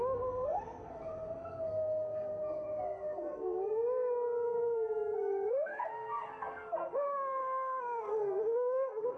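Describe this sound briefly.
A chorus of canine howls.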